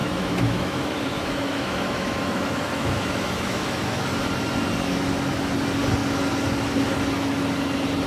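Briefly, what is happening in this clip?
Several robot vacuum cleaners (iRobot Roombas, a Xiaomi Mi Robot Vacuum-Mop 1C and a Samsung POWERbot) running at once, a steady whir of suction fans and brushes with a low hum that swells and fades. A few light clicks come through now and then.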